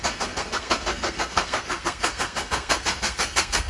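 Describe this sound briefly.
NSWGR C38 class steam locomotive 3801 approaching with its train.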